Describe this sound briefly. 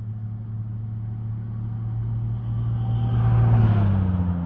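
Jeep Cherokee driving past.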